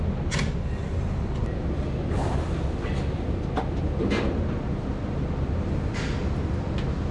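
Hands handling a cylindrical mesh filter and its round housing cap on a John Deere machine: one sharp knock about half a second in, then lighter clicks and scrapes, over a steady low hum.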